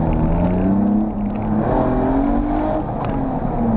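BMW E36 328i's 2.8-litre straight-six, heard from inside the cabin, pulling hard with its pitch rising. About two seconds in the note breaks off briefly, then climbs again. Steady road and wind rumble runs underneath.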